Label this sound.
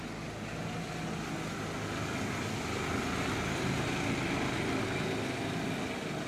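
car engine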